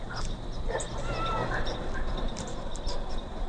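Woodland ambience: scattered short bird chirps and a couple of brief whistled notes, over a faint steady high tone.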